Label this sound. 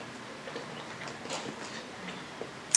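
plastic fork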